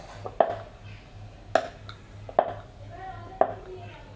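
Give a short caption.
Wooden rolling pin rolling and knocking on a round wooden board as thin dough is rolled out.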